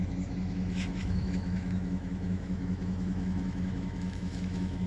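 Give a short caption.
A vehicle engine idling steadily, a constant low hum.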